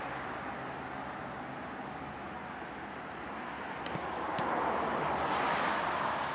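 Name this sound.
ambient noise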